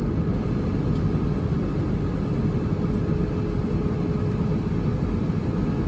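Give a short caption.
Airbus A320 cabin noise in flight: a steady low rush of the jet engines and airflow.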